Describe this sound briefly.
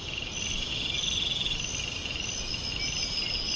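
Forest ambience of insects chirping in chorus, faint and high-pitched.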